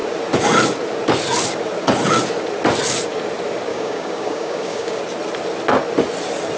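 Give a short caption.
A denim strop on a narrow board rubbed back and forth along a machete's edge.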